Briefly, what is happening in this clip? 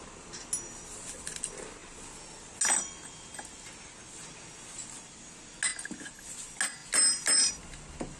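Small metal engine parts and hand tools of a TVS 50 moped engine's clutch assembly clinking and knocking against each other as they are fitted. Irregular sharp clicks.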